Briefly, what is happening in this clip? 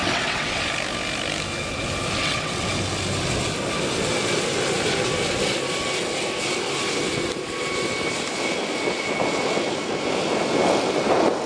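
MD Helicopters MD600N running: its turbine engine and six-blade main rotor, with a steady high whine over the rotor sound, as it lifts off and climbs away.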